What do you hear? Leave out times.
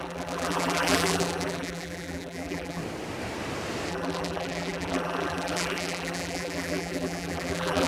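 Sea waves breaking on a beach: a steady wash of surf.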